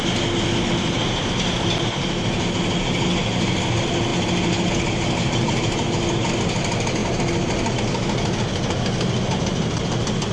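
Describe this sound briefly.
Roller coaster train rolling out of the station and up the lift hill, heard from the front car: a steady mechanical rattle of the train and lift, with a steady hum through most of the climb.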